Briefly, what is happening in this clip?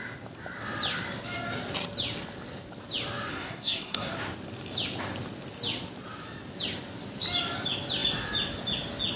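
Birds calling outdoors.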